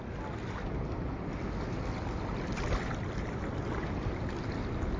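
Steady rushing noise of water pouring over a spillway, with wind buffeting the microphone.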